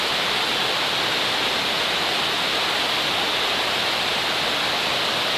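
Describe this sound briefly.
Waterfall running steadily: an even, unbroken rush of falling water.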